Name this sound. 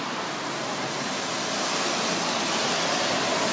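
ambient noise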